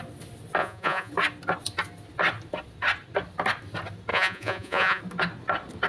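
A spoon stirring thick, wet ground-fish dough in a plastic bowl: irregular squelches and scrapes, about two or three a second. The sound cuts off abruptly near the end.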